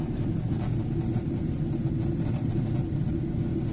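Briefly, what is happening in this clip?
Steady low roar of airliner cabin noise in flight, engines and rushing airflow heard from a passenger seat during the climb.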